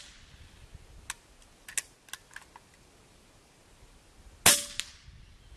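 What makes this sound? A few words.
air rifle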